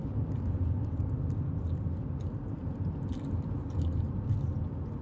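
Steady low rumble inside a car cabin, with a few faint small clicks and rustles.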